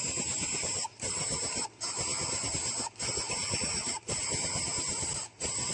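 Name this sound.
bird chick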